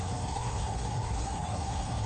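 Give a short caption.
Fedelcode Type Mach 7 twelve-port electromechanical siren sounding a steady alert tone during a full-alert test.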